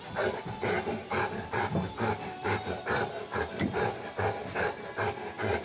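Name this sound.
dog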